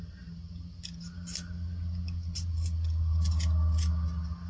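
Utility knife blade nicking small notches into the end of a paper straw: a string of short, crisp clicks, about six, with a low hum swelling and fading under them.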